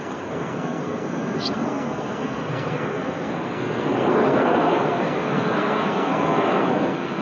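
Jet airliner engines heard at a distance: a rushing roar that builds and swells loudest about halfway through.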